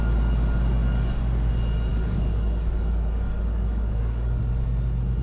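John Deere 8520 tractor's six-cylinder diesel engine running steadily, a deep, even drone.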